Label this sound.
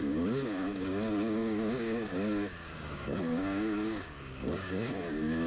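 dirt bike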